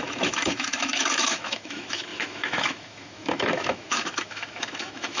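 Plastic toy train coaches handled in a plastic packaging tray: irregular light clicks, taps and rattles of plastic on plastic.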